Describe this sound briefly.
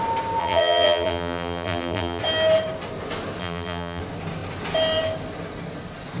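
ThyssenKrupp elevator car descending, its ride giving a steady low rumble.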